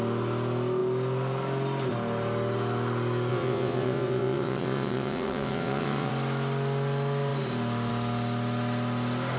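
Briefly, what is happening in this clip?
Turbocharged 2JZ inline-six in a Toyota 4Runner running on a chassis dyno: it holds steady revs with a few small steps in pitch.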